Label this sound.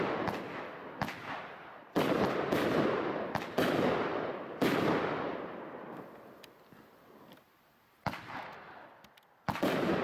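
fireworks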